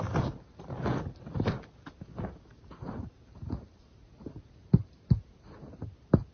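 Footsteps, about one every two-thirds of a second, followed by three sharp knocks in the second half.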